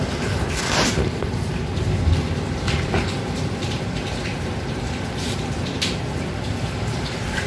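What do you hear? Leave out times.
Kittens playing with a fabric strap on a tiled floor: scattered light taps and scuffs.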